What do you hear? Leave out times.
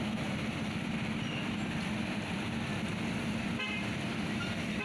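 JCB backhoe loader's diesel engine running steadily with a constant low hum while it works its digging arm.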